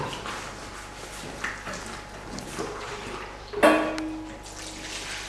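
Liquid poured and scraped from a bowl onto flour in a wooden kneading trough, a soft wet pouring sound. The bowl knocks once about three and a half seconds in, with a short ring after it.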